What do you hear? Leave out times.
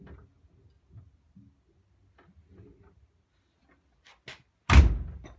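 Scattered light clicks and taps of tools and metal parts being handled.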